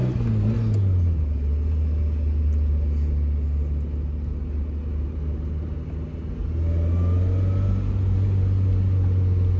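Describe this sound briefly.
Tofaş Doğan SLX's four-cylinder engine heard from inside the cabin, pulling hard through the gears.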